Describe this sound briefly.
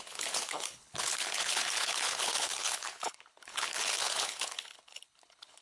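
Shiny plastic potato-chip bag crinkling as gloved hands open and handle it, with chips shifting inside.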